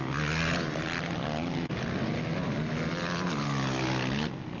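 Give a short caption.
Several racing quad bikes' engines revving up and down together as the quads pass through a turn, with overlapping pitches that rise and fall.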